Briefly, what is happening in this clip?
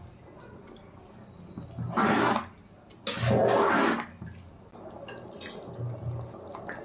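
Steel spoon scraping and knocking against a pan.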